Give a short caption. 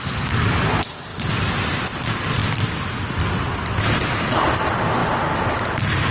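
A basketball being dribbled on a hardwood gym floor, with sharp repeated bounces and short high-pitched sneaker squeaks as players cut and change direction.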